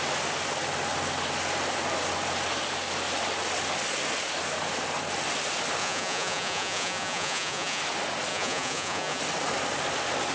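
Small motor tour boat under way through choppy sea: a loud, steady rush of water along the hull, with the low hum of the engine underneath.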